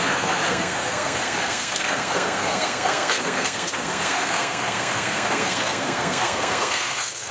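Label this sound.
water spray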